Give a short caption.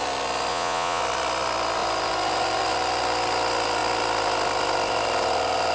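Battery-powered AdoreTrip 150 PSI portable air compressor kicking on and running steadily, inflating a completely flat race tire through its hose.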